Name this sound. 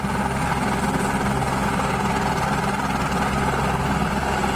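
helicopter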